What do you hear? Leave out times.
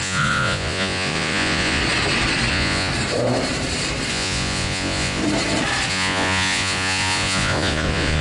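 Outdoor background noise.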